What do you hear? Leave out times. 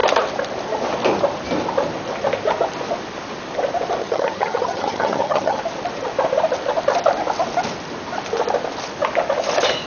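Guinea pigs, a sow and her young, making many soft, short squeaks and chutters while pattering about on hay-strewn carpet.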